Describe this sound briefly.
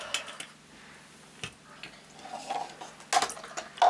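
Small hard objects being handled on a hard floor: clicks and knocks of a small glass medicine bottle and a cup being picked up and set down.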